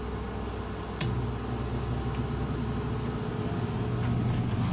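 A click about a second in as the Central Machinery 8-inch portable ventilator is switched on low. Its fan motor then spins up into a low, steady hum that slowly grows louder, with flexible duct hose fitted on both the intake and the exhaust.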